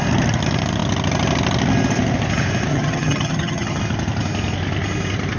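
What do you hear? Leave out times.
Motorcycle engines running in town traffic, with road and wind noise on a helmet-mounted microphone.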